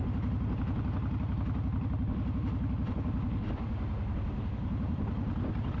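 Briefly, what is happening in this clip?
Motorcycle engine running steadily at road speed, heard from the bike itself.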